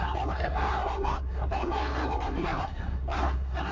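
Several men shouting and crying out over one another in panic, wordless yells rather than clear speech, over a steady low hum.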